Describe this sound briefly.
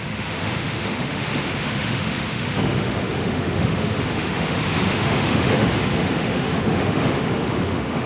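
Steady rushing noise of sea and wind from a warship under way at speed, with no distinct strikes or tones.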